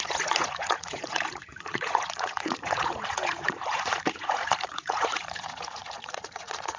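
Muddy water sloshing and splashing in a metal basin as a hand scrubs a toy bus under the surface: a continuous run of small, quick splashes and trickles.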